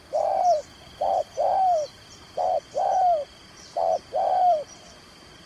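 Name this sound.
dove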